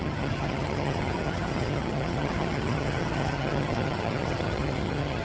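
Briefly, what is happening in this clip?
Sea surf washing steadily against a rocky shore, a continuous rush of water, with wind buffeting the microphone.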